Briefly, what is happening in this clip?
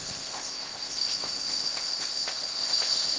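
Forest ambience dominated by a steady high-pitched insect drone.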